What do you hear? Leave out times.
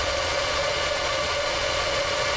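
Rack-mount server cooling fans running at full speed just after power-on: a steady, loud whoosh with a high whine. The loudest are the disk shelf's (DAS) original fans, which run flat out at start-up and only step down after a couple of minutes.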